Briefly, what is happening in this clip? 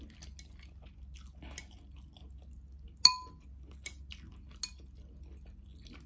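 Close-up chewing of noodles and okra in broth, with scattered small clicks of metal chopsticks against a glass bowl. Late on, one sharp ringing clink of chopsticks on the glass stands out, over a steady low hum.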